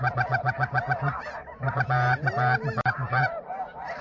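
Snow geese calling over the decoys: many high honking calls in quick, even runs of about eight a second, with a short break about one and a half seconds in, then looser single calls near the end.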